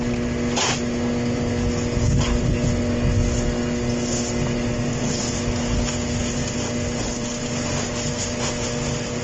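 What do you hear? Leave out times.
A steady electrical hum runs throughout.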